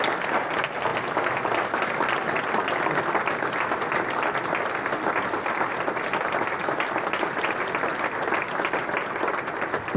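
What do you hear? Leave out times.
Audience applauding steadily: a dense, even patter of many hands clapping.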